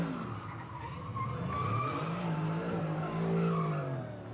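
Mercedes-AMG GT safety car's V8 revving up and down as it spins donuts, with its rear tyres squealing and skidding.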